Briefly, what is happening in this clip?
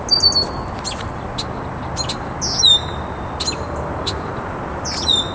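A bird calling.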